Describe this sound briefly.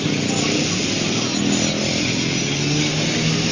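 Handheld angle grinder grinding steel, its disc biting on a pipe and plate with a steady, harsh hiss throwing sparks.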